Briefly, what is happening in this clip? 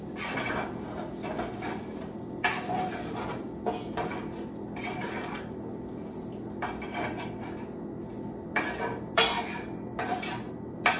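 Spoon clinking and scraping against a skillet in irregular clatters as self-rising flour is stirred into hot oil to start a gravy from scratch, with a faint sizzle underneath.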